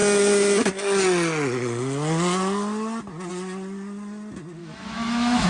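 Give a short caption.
Rally cars accelerating hard, their engines climbing in pitch through the gears.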